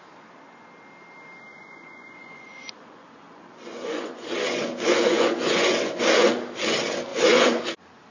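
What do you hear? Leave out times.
Handsaw cutting through a wooden batten.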